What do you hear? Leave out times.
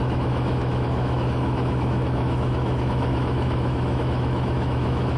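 Diesel engine of a boom crane truck running at a steady, constant speed, powering the crane as it hoists a cut section of tree trunk; a loud, unchanging low hum.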